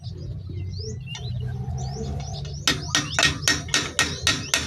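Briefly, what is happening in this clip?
Sharp knocks on the rusty steel mount and actuator arm of a mesh satellite dish as it is being taken apart.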